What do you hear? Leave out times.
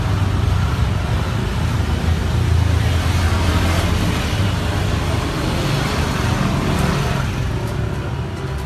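Street traffic: motor scooters and cars passing close by, their engines swelling and fading several times.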